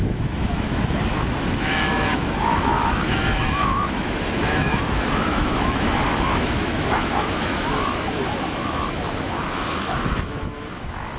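Ocean surf breaking steadily on a sandy beach, with wind on the microphone. A few short, faint pitched calls sound between about two and five seconds in.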